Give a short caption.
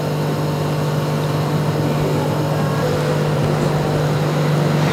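A steady low hum with a faint background hiss. Any handling of the sandwich pieces on the plate is too soft to stand out.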